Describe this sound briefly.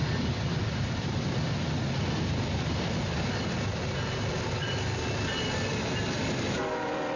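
Diesel freight locomotives passing at speed, with their engines running and wheels rumbling on the rails.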